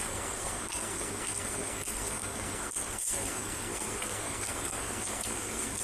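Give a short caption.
Eating by hand, with irregular wet clicks and smacks from chewing and from fingers mixing rice on the plate.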